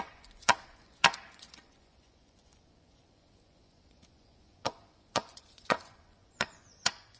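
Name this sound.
axe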